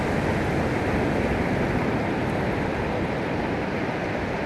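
Steady wind and surf noise on a beach, an even rushing with uneven low rumbling from wind on the microphone and no distinct event.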